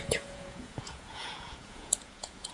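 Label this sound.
whisper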